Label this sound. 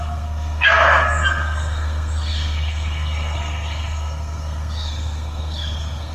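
beagle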